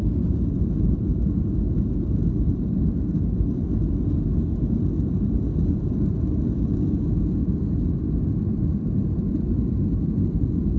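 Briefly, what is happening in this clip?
Cabin noise of a jet airliner on its takeoff roll and climb-out: a loud, steady, deep rumble of the engines at takeoff power and the airframe, heard from inside the cabin.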